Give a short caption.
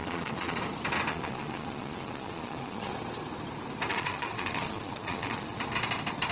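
Allis-Chalmers WD tractor's four-cylinder engine running under load as it pulls a weighted pan sled.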